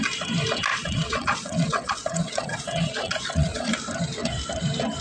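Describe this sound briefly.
Canon Pixma G3420 inkjet printer printing a 4×6 photo on glossy photo paper: the print head running back and forth with a steady hum and rhythmic ticking.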